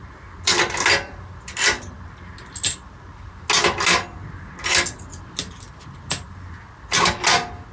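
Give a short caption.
Vintage spring-loaded metal coin changer with six coin tubes, its levers pressed one after another. Each press gives a sharp metallic clack as a coin is pushed out and clinks onto the table. There are about a dozen clacks, many in quick pairs or small clusters.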